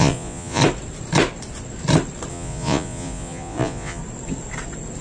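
Knife chopping vegetables on a cutting board: about six sharp knocks, roughly half a second to a second apart, fading toward the end.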